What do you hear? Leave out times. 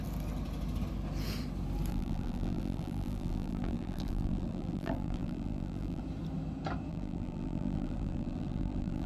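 A JCB backhoe loader's diesel engine runs steadily under load while the backhoe digs soil, with a few sharp knocks.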